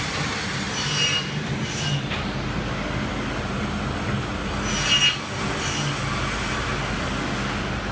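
Automatic wood pallet cutting machine running with a steady hum, with a brief screech of a saw cutting through wood three times, about every four seconds, as the pusher feeds each wood block through.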